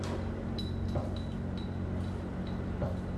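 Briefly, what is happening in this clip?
Steady low hum of factory machinery, with sharp metallic clinks and knocks scattered through it, a few ringing briefly.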